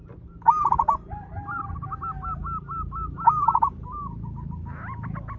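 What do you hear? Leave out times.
Zebra dove (perkutut) singing: phrases of rolling, trilled coos repeated over and over, with a couple of short pauses.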